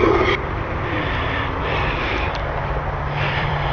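Honeybees buzzing faintly around open hives as a steady low hum, with one bee passing close about a second in, its buzz dropping in pitch and then holding briefly. A short rustle comes at the start.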